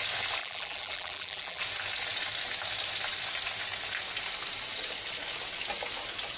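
Hot oil sizzling in a kadhai with cumin seeds and green chillies as sliced onions are tipped in: a steady frying hiss with a few small pops that slowly eases off as the onions cool the oil.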